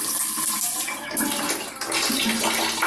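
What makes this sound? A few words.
water tap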